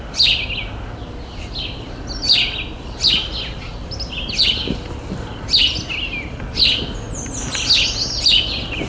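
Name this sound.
bird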